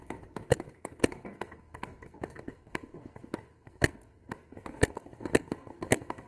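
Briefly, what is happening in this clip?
Paintball markers firing: sharp single pops at uneven intervals, about nine loud ones, with many fainter pops between them.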